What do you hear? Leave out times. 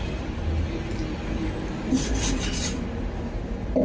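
Cleaver knocking and scraping on a wooden chopping board as pork is cut.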